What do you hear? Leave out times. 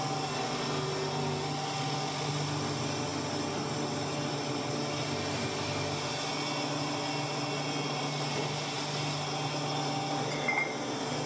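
Belt-driven buffing wheel running steadily while a motorcycle wheel hub is held against it for polishing: a constant hum with an even hiss.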